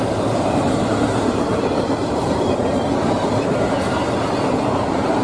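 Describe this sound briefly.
Double-stack intermodal freight train passing close by: its steel wheels roll on the rails in a steady, loud rumble with metallic clatter.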